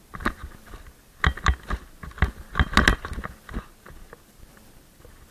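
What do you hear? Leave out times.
A mountain bike clattering down a rough, rocky trail: bursts of sharp knocks and rattles as the wheels and frame are jolted over rocks.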